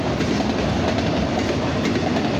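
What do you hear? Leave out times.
Freight train of autorack cars rolling past at close range: a steady, loud rumble of steel wheels on the rails.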